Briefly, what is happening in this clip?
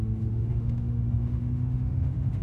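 VW Golf GTI 1800's 1.8-litre four-cylinder engine pulling along a snowy road, heard from inside the cabin over a heavy steady rumble of tyres and road.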